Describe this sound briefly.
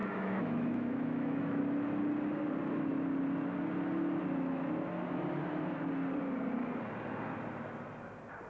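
Heavy diesel engines of open-pit mining equipment, a loader and haul trucks, working.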